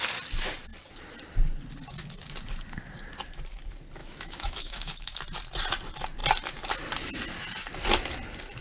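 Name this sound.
card pack wrapper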